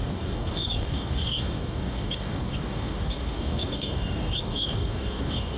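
Jupiter's electromagnetic (radio) emissions recorded by NASA's Cassini spacecraft in 2001 and converted into audible sound: a steady rushing hiss dotted with small high chirps and blips.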